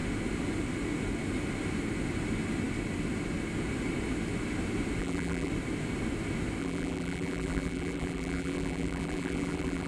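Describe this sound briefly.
Steady low roar inside the cabin of a Boeing 757-200 airliner descending to land: jet engine and airflow noise, with a few faint steady high tones above it.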